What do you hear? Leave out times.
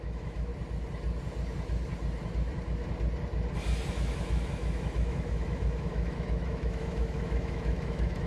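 NSW 48 class diesel-electric locomotive passing at low speed, its diesel engine running with a steady low, pulsing throb that grows louder as it draws near.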